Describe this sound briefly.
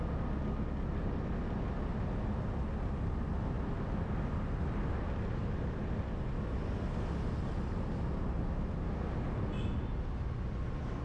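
Steady low rumble of a moving vehicle, with a faint steady whine above it.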